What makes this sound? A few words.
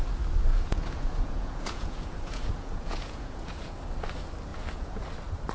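footsteps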